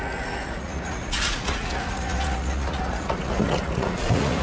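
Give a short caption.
Vehicle and industrial warehouse noise.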